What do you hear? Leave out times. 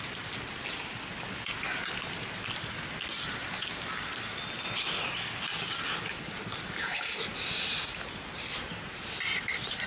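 Steel spoons clinking and scraping on steel plates during a meal: scattered sharp clicks over a quiet room.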